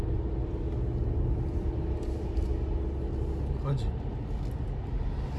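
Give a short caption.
Steady low road and engine rumble inside a moving car's cabin, its tyres running on a wet road, with faint talk now and then.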